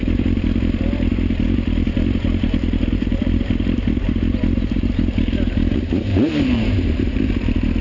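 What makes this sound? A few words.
motorcycle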